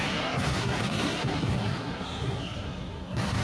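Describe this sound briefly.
Balls bouncing repeatedly on a hard court floor, many irregular overlapping thumps.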